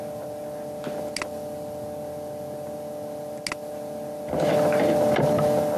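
Two sharp computer-mouse clicks a little over two seconds apart over a steady electrical hum, then a short stretch of rustling handling noise with another click in the middle of it near the end.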